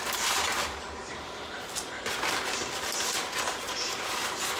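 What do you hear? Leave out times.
Kitchen handling sounds: scattered clunks and rustles over a low background noise.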